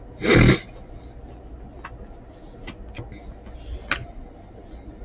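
Trading cards being handled and sorted by hand. A short, loud burst of rustling noise comes about half a second in, then scattered soft clicks and taps of the cards against each other, the sharpest one about four seconds in.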